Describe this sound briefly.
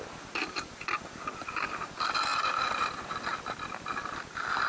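Scattered scraping and rustling from hands working a fishing line at an ice hole, with several sharp clicks in between.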